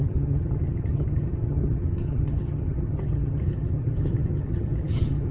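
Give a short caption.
Dry-erase marker held by a hobby-servo robot arm scraping on a whiteboard in a few short strokes as the arm writes a digit, over a steady low hum.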